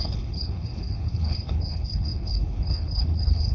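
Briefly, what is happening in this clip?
Insects chirping in a steady, regular, high-pitched pulse over a low background rumble, with a few light clicks of metal as a bolt is screwed through the mower's handle bracket.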